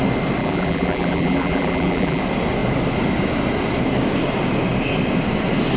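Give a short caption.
Moscow Metro 81-775/776/777 subway train standing at the platform with its doors open.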